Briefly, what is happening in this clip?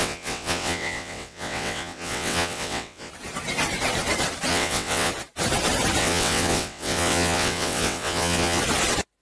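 Sandpaper rubbed quickly back and forth along a thin wooden kite stick, sanding it smooth.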